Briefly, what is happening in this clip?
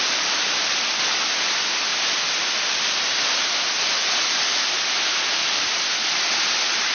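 Water pouring down the stepped stone face of a dam spillway: a loud, steady rushing hiss that does not change.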